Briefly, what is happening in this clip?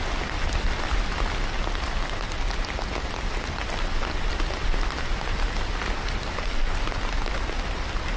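Steady rain falling, a continuous hiss dotted with many small ticks of individual drops.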